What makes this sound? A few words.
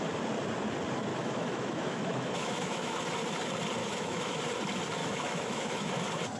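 river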